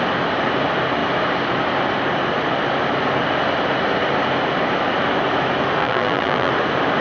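Ex-JR KiHa 181-series diesel railcar set running its diesel engines with a steady, unbroken drone as it pulls slowly out of the station.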